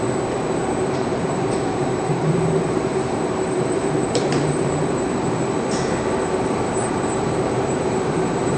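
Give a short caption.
Steady machine hum with a constant mid-pitched drone and a faint high whine, broken only by a few faint ticks.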